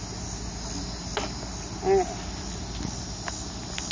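Steady high-pitched chorus of insects. A single sharp click comes about one and a half seconds in, and a short vocal sound follows just after.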